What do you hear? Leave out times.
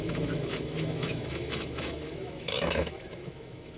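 Screwdriver working the CPU heatsink's retaining screws on an all-in-one PC's motherboard: scattered small metal clicks and ticks.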